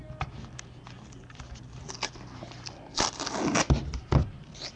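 Hands opening a sealed trading-card box: small clicks and scrapes of the lid and packaging, then a rustling slide about two and a half seconds in as the contents are pulled out, followed by two thuds.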